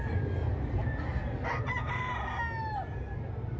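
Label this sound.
rooster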